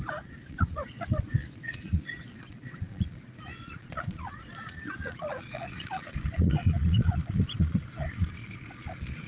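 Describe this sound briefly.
A group of grey francolins giving many short, high chirping calls, scattered all through.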